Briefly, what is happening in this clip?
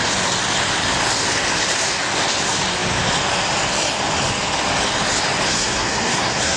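Claas Jaguar self-propelled forage harvester running hard, a steady loud mix of engine and chopping-and-blowing noise.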